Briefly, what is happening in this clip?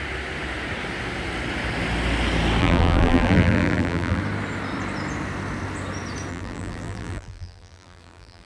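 Steam locomotives standing in steam at an engine shed.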